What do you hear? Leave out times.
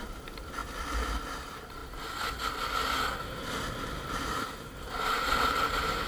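A snowboard sliding and scraping over snow.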